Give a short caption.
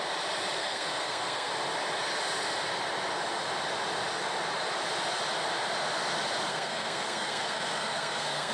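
Boeing 737-800's twin CFM56-7B jet engines running close by as the airliner moves along the ground.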